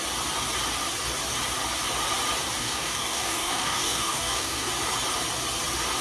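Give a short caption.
Steady whirring hiss of a road bike's tyres and roller drums spinning on indoor rollers at an easy cool-down cadence, with a faint steady hum running through it.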